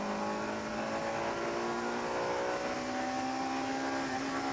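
Honda Integra Type R's B18C 1.8-litre four-cylinder VTEC engine heard from inside the cabin. It drops off briefly for an upshift at the start, then accelerates with its pitch climbing steadily.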